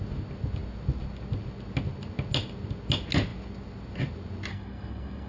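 Sharp clicks and light knocks of small plastic parts of a Thermacell mosquito repeller and a screwdriver being handled on a table, the loudest three coming close together about two and a half to three and a half seconds in.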